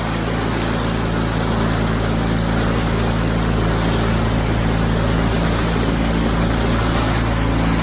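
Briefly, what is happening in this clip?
Small skiff's outboard motor running at a steady speed underway, with water rushing past the hull and wind on the microphone.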